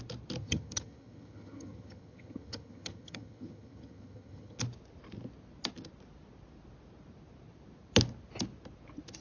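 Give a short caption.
Lock pick and tension wrench working the pin tumblers in the keyway of a brass Lockwood 120N padlock: irregular small metallic clicks and scrapes, coming in clusters with short pauses.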